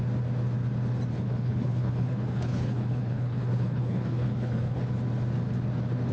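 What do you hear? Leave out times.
Steady cabin rumble inside a Boeing 767-300 taxiing on the ground after landing: its twin jet engines running low with the wheels rolling, and a faint steady hum over the low drone.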